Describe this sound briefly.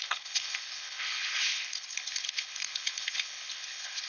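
Hand work on a pickup truck's plastic door trim panel: small clicks, ticks and knocks of a screwdriver on screws and plastic.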